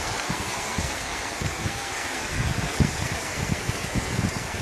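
The Boulder River, a mountain river, flowing with a steady rush of water, with irregular low rumbles on the microphone.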